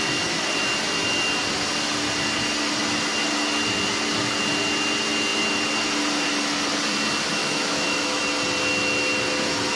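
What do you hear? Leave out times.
Kärcher electric pressure washer running steadily, its motor and pump giving a thin high whine over the hiss of the water jet spraying the motorcycle to rinse off the shampoo.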